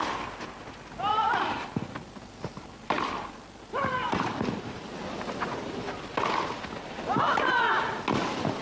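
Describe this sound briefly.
Tennis rally.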